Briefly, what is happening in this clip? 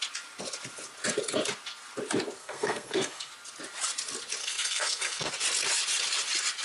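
Old upholstery being stripped by hand from an armchair backrest panel.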